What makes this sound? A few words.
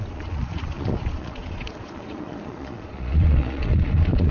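wind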